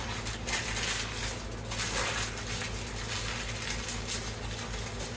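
Wax paper rustling and crinkling in irregular soft bursts as a burrito is rolled up in it by hand.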